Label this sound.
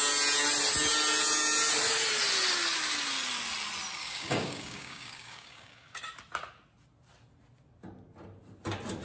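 angle grinder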